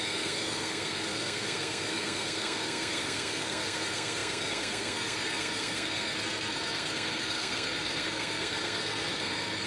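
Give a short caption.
A machine running steadily, an unchanging mechanical drone.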